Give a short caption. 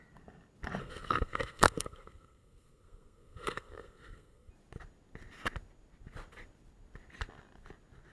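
Skis shuffling on packed snow.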